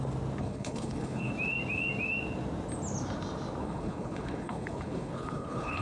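Birds calling: a quick run of three short chirps, repeated near the end, and a thin high note sliding downward about three seconds in, over a faint steady hiss.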